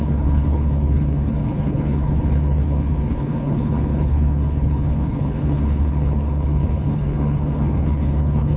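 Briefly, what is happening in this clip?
Airbus A321-200 jet engines heard from inside the passenger cabin near the wing during the climb after takeoff: a loud, steady deep drone with a few faint steady whining tones above it.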